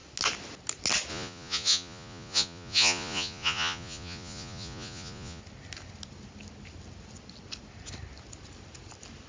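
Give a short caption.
A round plastic slime tub being handled and its lid worked open: scattered sharp clicks and crackles of plastic in a few short clusters.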